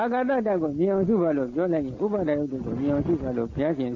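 A man's voice speaking without pause in Burmese: a monk giving a Dhamma talk.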